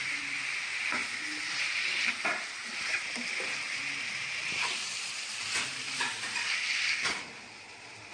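Chicken pieces and onion sizzling in hot oil in a non-stick pan, stirred with a spatula that scrapes the pan about once a second. Near the end there is one sharp clack, and the sizzle then turns quieter and duller under a glass lid.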